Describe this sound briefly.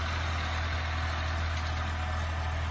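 Tractor engine running steadily with a low drone.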